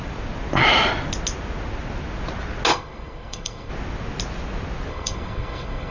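Computer mouse clicks: a scattered handful of single, sharp clicks, the loudest about three seconds in. A soft breath near the microphone about a second in.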